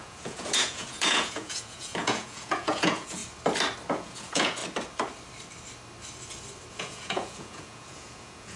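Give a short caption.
Hand sanding.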